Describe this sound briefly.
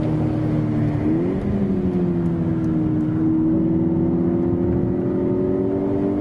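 Volkswagen Golf GTI Edition 35's turbocharged four-cylinder engine pulling hard on a racetrack, heard inside the cabin.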